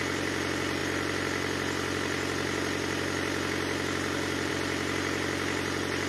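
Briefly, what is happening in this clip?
A vehicle engine running steadily at idle, a constant even hum with no change in speed.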